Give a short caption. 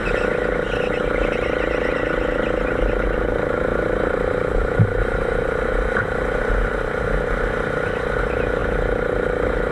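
Go-kart engine running at a steady high note under throttle, heard close up from a camera on the kart. It dips briefly a few times.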